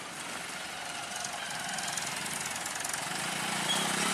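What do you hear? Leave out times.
Road traffic crossing a level crossing.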